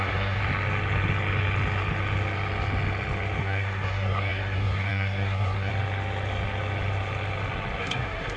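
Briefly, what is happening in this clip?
Tugboat's diesel engine running steadily at low speed, a deep even hum with overtones, slowly growing fainter.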